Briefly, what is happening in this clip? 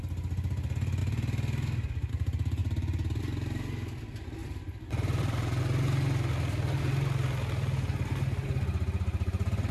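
Small motorbike engine running as the homemade three-wheel cargo vehicle pulls away under load and rides on, its note rising and falling with the throttle.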